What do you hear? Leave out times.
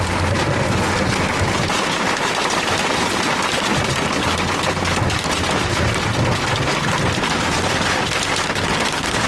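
Heavy rain hitting the roof and windscreen of a large 4WD in a thunderstorm, a dense, unbroken patter of drops, heard from inside the vehicle.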